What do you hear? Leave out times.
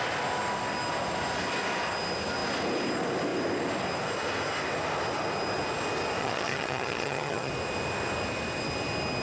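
Boeing 737-400 jet airliner's CFM56 turbofan engines at takeoff thrust as it rolls down the runway, lifts off and climbs away.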